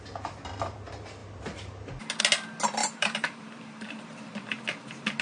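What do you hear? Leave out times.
Wheat-flour dough being kneaded by hand in a steel plate.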